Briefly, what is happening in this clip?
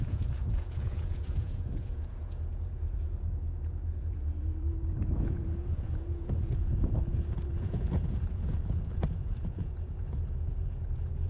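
Riding an electric kick scooter: steady wind rumble on the microphone, with scattered knocks and rattles as the scooter rolls over rough ground.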